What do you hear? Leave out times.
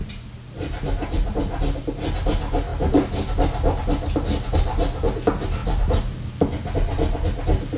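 Round metal scratcher tool scraping the latex coating off a Lucky 7's scratch-off lottery ticket in many short, repeated strokes, over a steady low hum.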